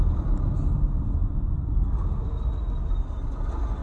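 Engine and tyre noise from inside a car moving through city traffic: a steady low rumble.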